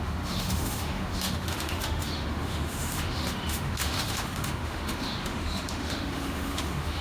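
Irregular crunching and crackling as a crunchy hot Cheeto is chewed, over a low steady rumble.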